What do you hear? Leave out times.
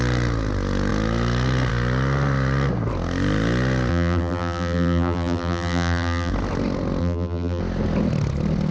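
Dirt-bike engine of a snowbike on a Timbersled track kit, revving up and down continuously while riding through deep powder.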